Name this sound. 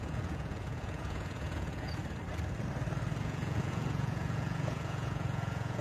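motorcycle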